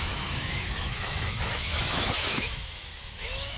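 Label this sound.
RC car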